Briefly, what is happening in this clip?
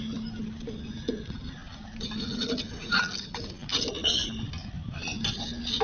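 Scattered light clicks and clinks of an excavator's wiring-harness connectors and wires being handled by hand, over a steady low hum.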